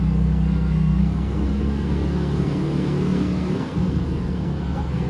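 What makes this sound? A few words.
rumble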